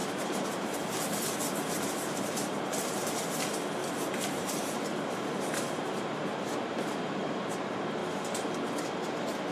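Light, irregular crinkling and ticking of metal foil tape strips being handled and laid onto a foam board, over a steady rushing background noise.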